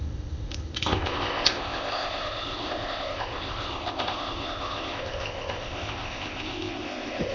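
Small DC gear motor of a DIY cable-lift chicken coop door running, winding its spool to move the door: a few clicks as it switches on, then a steady whirr with a slightly wavering whine for about seven seconds, which cuts off suddenly near the end as the limit switch stops the motor.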